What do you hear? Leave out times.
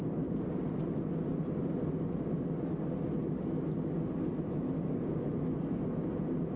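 Steady cabin noise of an airliner in flight: an even rush of air and engine drone with a low hum, unchanging throughout.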